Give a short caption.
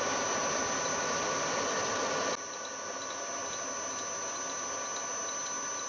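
Hafco HM-54GV milling machine running with an end mill side-cutting an aluminium block: a steady high-pitched whine and squeal.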